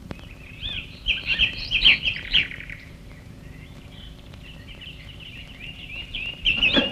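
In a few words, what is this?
auto-rickshaw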